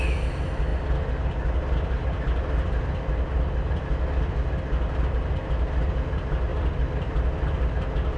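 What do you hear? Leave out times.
GE diesel locomotives idling with a steady low rumble.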